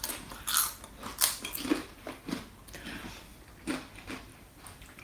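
Cheese-flavoured corn chips being bitten and chewed: irregular crisp crunches, closer together in the first couple of seconds and sparser toward the end.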